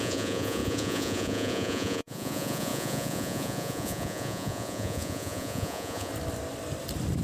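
Outboard engine of a small passenger speedboat running at a steady cruising speed. After a sudden cut about a third of the way in, the engine carries on fainter and fades out, and wind buffets the microphone near the end.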